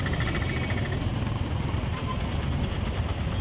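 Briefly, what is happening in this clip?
Steady low rumble of road traffic and the moving vehicle carrying the recorder.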